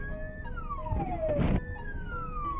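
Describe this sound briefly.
A siren wailing, its pitch sliding down, up and down again in long glides, over steady road rumble.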